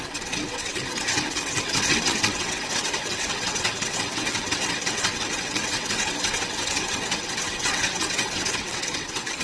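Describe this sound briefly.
Juita JT20U-63Z industrial zigzag sewing machine sewing through a folded fabric test piece, a steady, even run of rapid needle strokes.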